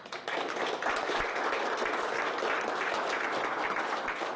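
A roomful of people applauding: many hands clapping, breaking out suddenly and holding steady.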